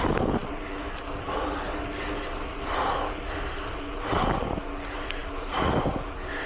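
Mountain bike riding heard from the action camera: steady rolling and wind noise with a faint hum, and a rushing swell about every second and a half.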